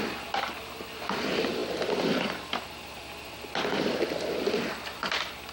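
Skateboard wheels rolling across a mini ramp, broken by several sharp clacks of the board and trucks hitting the ramp surface and coping, two in quick succession about five seconds in.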